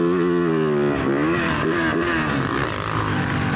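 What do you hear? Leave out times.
Motocross dirt bike engine running hard on a track, its pitch repeatedly rising and falling as the throttle is worked and the gears change.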